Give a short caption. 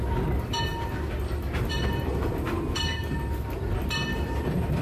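Narrow-gauge train cars rolling along the track, heard from an open passenger car: a steady low rumble with knocks and clatter.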